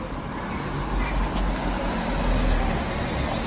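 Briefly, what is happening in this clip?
Street traffic noise: a steady low rumble of road vehicles.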